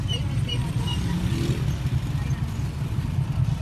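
Low, steady engine and road rumble heard from inside a moving vehicle driving through town traffic.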